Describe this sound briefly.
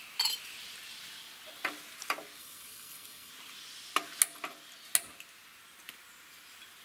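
Sharp clicks and clinks of steel kitchenware and a gas stove.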